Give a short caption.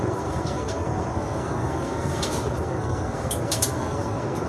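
Steady low rumble of a passenger railway coach heard from inside, with a few faint light clicks scattered through it.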